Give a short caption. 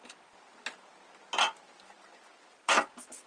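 Plastic parts of a kitchen food processor clicking and knocking as it is assembled.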